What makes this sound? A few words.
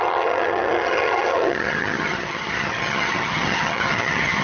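train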